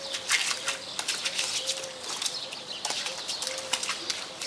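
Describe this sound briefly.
Labrador puppy's paws slapping and splashing in a sheet of hose water on paving stones: quick, irregular splashes and slaps over a steady hiss of running water.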